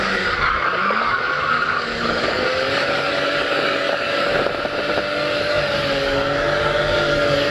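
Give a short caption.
Drift car's engine revving hard and its tyres squealing through a long slide, heard from inside the cabin.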